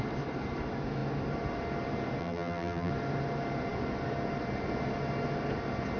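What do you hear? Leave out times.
Steady drone of heavy diesel machinery, a large mobile crane's engine running.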